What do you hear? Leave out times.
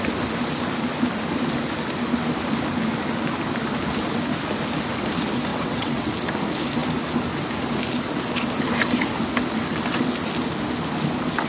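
Steady sizzling of food cooking on a hot stone over a fire, with scattered crackles and pops throughout.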